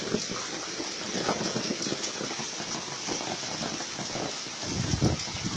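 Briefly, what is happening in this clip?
Hailstorm: hailstones and heavy rain pelting the pavement in a dense, loud clatter of countless small impacts over a steady hiss.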